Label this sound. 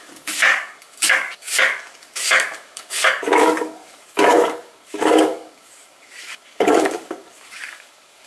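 knife chopping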